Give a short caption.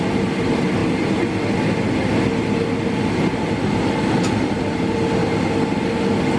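Steady cabin noise of a jet airliner taxiing, heard from inside the cabin over the wing: the hum of the underwing turbofan engine at idle mixed with the rumble of the wheels rolling along the taxiway.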